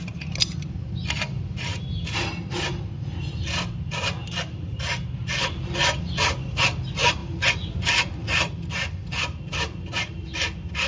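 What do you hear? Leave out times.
Metal clicks, knocks and scraping from an adjustable wrench working the slotted collar at a Yamaha RX100's exhaust pipe-to-silencer joint, squeezing it to stop an exhaust leak.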